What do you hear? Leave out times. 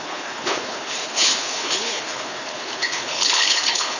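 Cocktail glassware clinking and knocking as a daiquiri is built in a Boston shaker.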